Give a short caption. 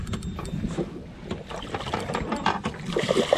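A fishing reel clicking and whirring in quick, irregular runs as a hooked bull redfish is played to the boat.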